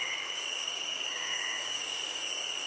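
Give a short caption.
Forest ambience: a steady hiss with a few short bird chirps.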